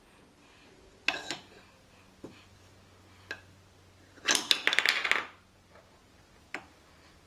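Wooden stacking-toy rings knocking against each other, the wooden peg and a hardwood floor as they are handled: a few single clacks, then a second of rapid clattering about four seconds in, and one more knock near the end.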